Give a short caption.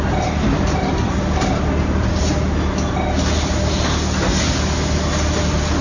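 Vertical plastic injection moulding machine running with a steady low hum and a faint steady tone.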